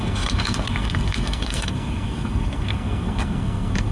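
Crisp clicks and crinkles from handling a fast-food wrapper and a paper drink cup, over a low steady rumble inside a car. There is a quick run of clicks in the first two seconds, then a few single clicks.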